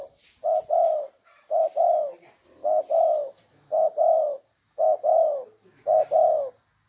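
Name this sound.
dove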